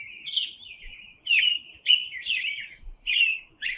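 A bird chirping: a run of about eight short, high chirps roughly half a second apart, stopping just after the picture cuts away.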